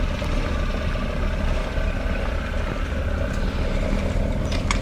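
Steady mechanical hum of running machinery, with a couple of sharp clicks near the end.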